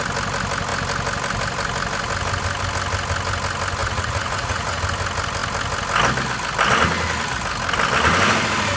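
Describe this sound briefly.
Ford 6.0L Powerstroke turbo-diesel V8 idling steadily under the open hood.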